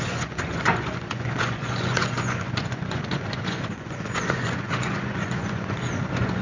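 Green date palm leaves being torn lengthwise into strips by hand: faint, irregular rustling and ripping, with a sharp click right at the start.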